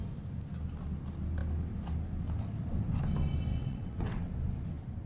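Hands handling paper and small parts on a table: a few faint knocks and rustles over a steady low hum.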